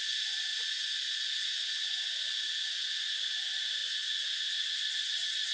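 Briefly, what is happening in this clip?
Steady, high-pitched insect chorus, a continuous unbroken drone.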